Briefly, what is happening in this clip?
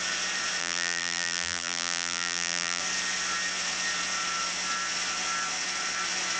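Lucas Mill swing-blade sawmill running at full speed, its Kohler engine driving the circular blade through a log in a long steady cut.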